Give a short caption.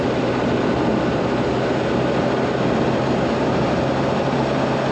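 Vehicle driving along a road, heard from an onboard camera: a loud, steady rush of wind and road noise over a faint engine hum whose pitch rises gently now and then.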